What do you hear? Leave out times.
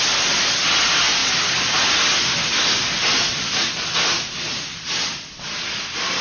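BR Standard Class 4 tank locomotive 80136 blowing off steam.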